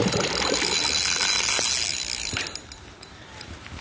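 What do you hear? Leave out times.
Spinning fishing reel winding in line with a fast, ratcheting whir while a hooked carp splashes at the surface.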